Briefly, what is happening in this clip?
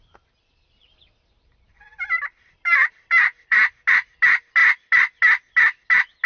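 Turkey call worked by hand in a series of hen yelps: a few short single notes.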